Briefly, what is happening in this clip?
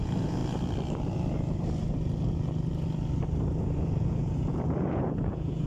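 Motorcycle engine running steadily while riding, with wind rushing over the microphone.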